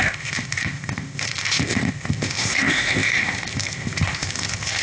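Thin clear plastic bag crinkling as it is pulled and worked out of a small cardboard blind box, in irregular crackles and small clicks.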